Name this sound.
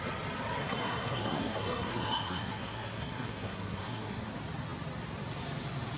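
traffic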